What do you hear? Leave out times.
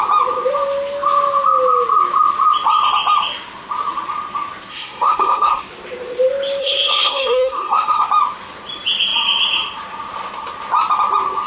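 Zebra dove (perkutut) cooing.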